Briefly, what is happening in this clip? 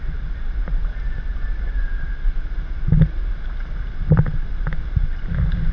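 Water splashing and lapping right at a camera held at the surface by a swimmer, with about a dozen sharp irregular splashes or knocks over a steady rush of water.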